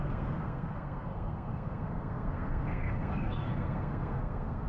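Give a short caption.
Bird calls, a few brief cries scattered over a steady rushing background, in an ambience bed.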